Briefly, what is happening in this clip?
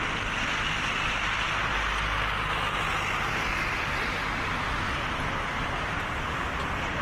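Airbus A350-900's Rolls-Royce Trent XWB turbofans running at low taxi thrust as the jet turns, a steady rushing hiss over a low rumble.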